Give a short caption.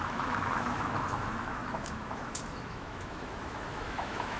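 City street traffic.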